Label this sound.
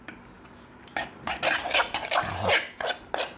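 spoon and pot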